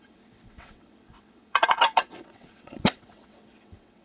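Hard plastic card holders being handled on a table: a quick cluster of clicks and scrapes about two seconds in, then a single sharp click about a second later.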